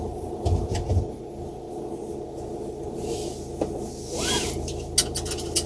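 Steady low hum of idling vehicle engines on a car-carrying rail wagon, with a few dull knocks after about a second and a quick run of sharp clicks a little past halfway.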